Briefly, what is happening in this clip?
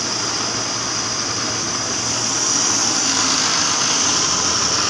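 Bench grinder running while a small metal power-window motor part is pressed against the wheel to grind it down so it will fit.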